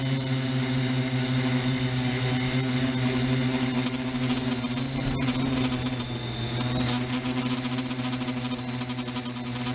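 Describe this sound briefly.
Multirotor drone's electric motors and propellers humming steadily in flight.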